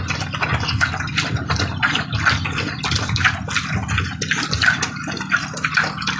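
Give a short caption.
Several dogs lapping and slurping watery rice mash from a shared trough: a dense, irregular run of quick wet clicks and smacks.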